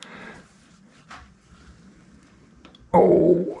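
A quiet stretch with faint handling sounds as the three-jaw lathe chuck is turned by hand, then, about three seconds in, a man's low drawn-out hum or murmur.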